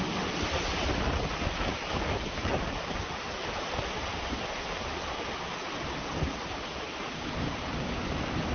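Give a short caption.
Hurricane eyewall wind roaring with driving rain, a loud, steady rush that surges unevenly in gusts.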